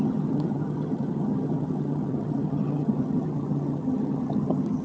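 Steady road and engine noise inside a moving car's cabin, a low even rumble with no sudden events.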